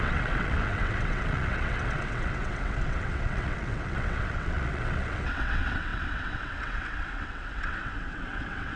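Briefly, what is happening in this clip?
Wind rushing over an action camera's microphone in paraglider flight: a steady low buffeting with a hissing rush and a faint whistle that wavers in pitch.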